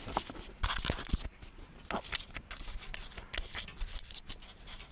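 Camera handling noise: irregular clicks, scratches and rustles of fingers and the camera body being moved, with one sharp knock about a second in.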